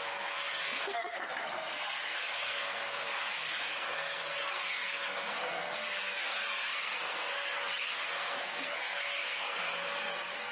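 Vacuum cleaner running steadily: the rush of air with a steady high whine over it. A few brief knocks come about a second in.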